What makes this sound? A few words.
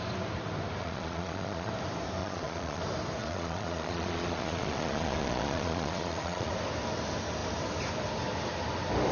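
train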